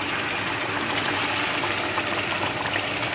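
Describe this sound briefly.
Tuna steaks simmering in olive oil and red wine in a frying pan, a steady sizzle and bubble, with a few light taps of a plastic spatula against the pan.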